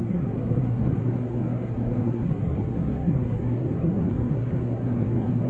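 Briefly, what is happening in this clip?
Steady in-cabin driving noise from a car on the road: a low, even rumble of engine and tyres.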